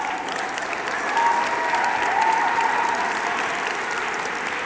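Audience applauding, swelling in the first second or so and then slowly easing off.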